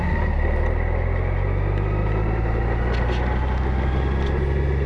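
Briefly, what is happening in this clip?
Honda Gold Wing motorcycle engine running steadily at road speed, with wind rushing past the mounted microphone.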